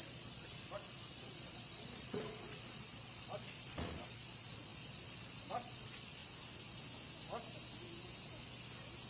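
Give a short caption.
Cicadas shrilling in a steady, unbroken high-pitched summer chorus.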